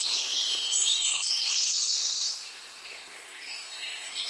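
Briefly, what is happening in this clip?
Small songbirds singing: a continuing string of high, thin warbled phrases.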